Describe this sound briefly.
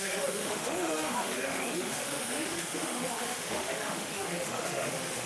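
Voices talking in the background over the mechanical rattle of two Biller No. 13 tinplate toy locomotives running their trains over tinplate track.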